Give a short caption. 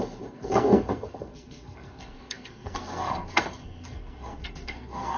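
A boy making silly animal-like vocal noises in short bursts, mixed with knocks and clatter from drawers and a pan being handled.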